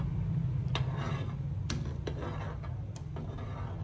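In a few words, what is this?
ladle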